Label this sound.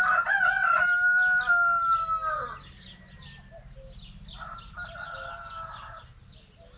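rooster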